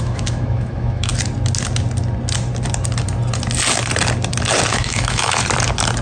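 Foil Yu-Gi-Oh booster pack wrapper crinkling and tearing as it is worked open by hand, with two loud rips about four and five seconds in, then quick crinkles as the wrapper is handled.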